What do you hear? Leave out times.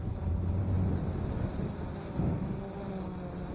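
Multirotor camera drone's propellers and motors buzzing steadily, heard from the drone's own onboard camera.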